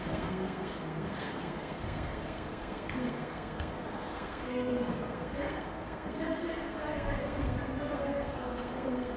Central Area, Cluj-Napoca, Rumänien - Cluj, hungarian theatre, studio
Inside the studio hall of the hungarian theatre. The sounds of silent conversations and warm upmovements of a dancer on stage.
international city scapes - topographic field recordings and social ambiences
Cluj-Napoca, Romania